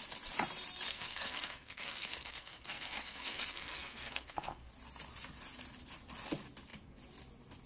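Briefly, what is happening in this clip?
Clear plastic packaging crinkling and rustling in the hands as small accessory packets are pulled open and handled.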